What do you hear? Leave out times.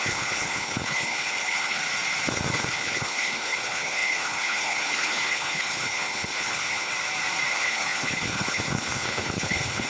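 Large vertical band saw running with a steady high whine, its blade ripping through a thick timber slab fed by hand.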